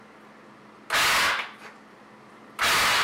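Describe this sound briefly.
Black & Decker 20-volt cordless electric chainsaw triggered in two short bursts.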